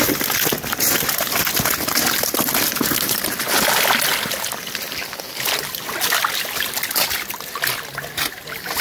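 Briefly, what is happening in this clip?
Rustling, knocking noise as a landing net of live fish is carried and handled, with a few soft water sloshes when the net is lowered into the pond.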